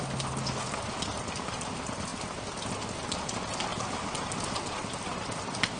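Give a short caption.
Heavy rain falling steadily, with close drops ticking sharply now and then.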